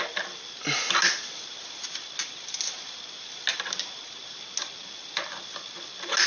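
Rounds being loaded one at a time into the cylinder of a Rossi Circuit Judge revolver rifle: light, irregular clicks and taps, the sharpest one near the end.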